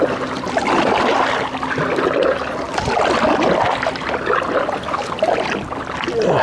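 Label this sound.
kayak paddle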